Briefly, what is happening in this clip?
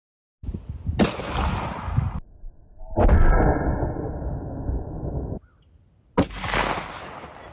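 Five .22 WMR pistol shots from a Walther WMP, fired one at a time into a ballistic gel block. Each is a sharp crack that trails off briefly.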